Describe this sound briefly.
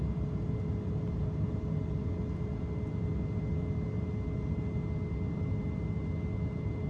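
Steady cabin noise of an Embraer ERJ-170 in its climb: a loud, even roar of air and its twin GE CF34-8E turbofan engines, with several steady engine tones running above it.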